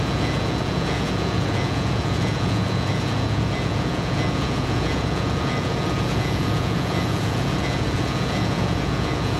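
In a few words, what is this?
locomotive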